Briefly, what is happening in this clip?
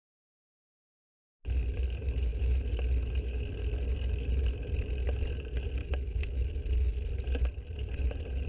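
Wind buffeting a bike-mounted camera's microphone while riding, with tyre and road rumble and a few sharp knocks over bumps.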